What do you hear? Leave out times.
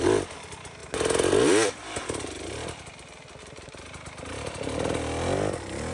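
GasGas two-stroke enduro motorcycle revved hard in short bursts while picking its way up a steep, rooty trail. About half a dozen sharp revs rise steeply in pitch and fall back to a lower burble between them.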